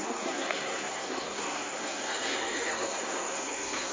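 Steady outdoor background with a continuous high-pitched insect drone. A faint tick comes about two-thirds of a second in.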